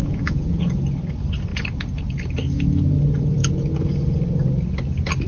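A man chewing a mouthful of soft pasta with his mouth closed, faint wet mouth clicks scattered through it, over a steady low hum in a car's cabin.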